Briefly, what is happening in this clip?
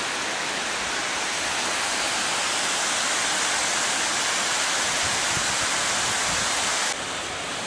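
Water rushing over a small weir beneath a stone bridge.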